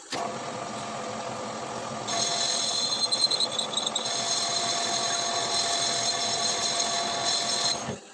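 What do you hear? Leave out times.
Metal lathe running and cutting a steel gear held in a three-jaw chuck.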